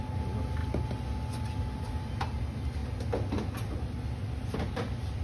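Battered food frying in a commercial deep fryer: hot oil bubbling and sizzling over a steady low rumble, with a few sharp pops or clinks scattered through it.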